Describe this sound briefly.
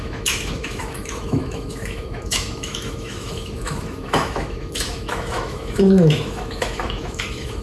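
Wet mouth sounds of eating pounded yam and pumpkin leaf soup by hand: small clicks and smacks of chewing and swallowing.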